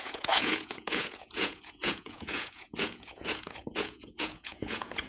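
Round Oishi spicy-squid snack balls being bitten and chewed. A run of crisp crunches, about three or four a second, loudest at the first bite.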